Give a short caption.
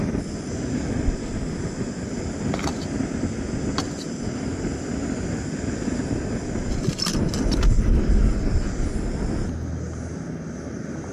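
Backpacking canister stove burning steadily under a pot of water, a continuous hissing rush, heating water for coffee. A few sharp clicks break in over it.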